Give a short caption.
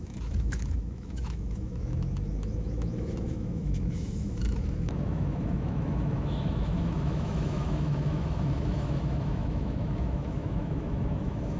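Steady low rumble of car road and engine noise heard from inside the moving car's cabin.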